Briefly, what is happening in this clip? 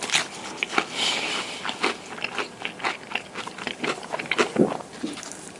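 A person biting and chewing crispy fried chicken, close to the microphone: repeated sharp crunches of the battered crust between softer chewing.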